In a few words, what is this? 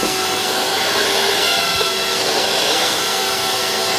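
electric fan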